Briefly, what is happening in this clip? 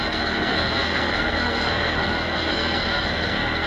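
Apollo RX250 supermoto's engine running at road speed under a steady rush of wind and road noise.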